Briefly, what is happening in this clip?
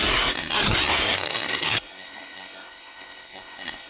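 Steady hiss from an analog FPV video link's audio channel, broken by loud bursts of crackling static.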